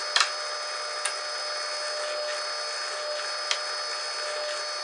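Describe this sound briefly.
Ryobi benchtop drill press running steadily with a constant whine while a 1/8 inch bit drills holes through a wooden board, with a few sharp clicks.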